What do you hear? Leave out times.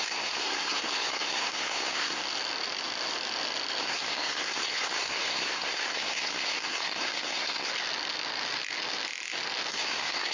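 A 1:24 scale model tram's electric motor and gear drive running, a steady whir with a high gear whine.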